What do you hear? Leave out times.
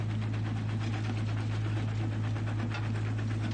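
Small mobile rock crusher running steadily with a constant low drone, over which come frequent scattered cracks and knocks of rocks being broken in the jaws.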